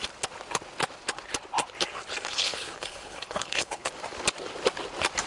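Close-up eating sounds of someone chewing cooked chicken: an irregular run of sharp wet smacks and clicks from the mouth, a few each second.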